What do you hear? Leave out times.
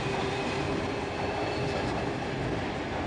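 JR Kyushu 305 series electric train pulling away, its Toshiba VVVF inverter driving permanent-magnet synchronous motors.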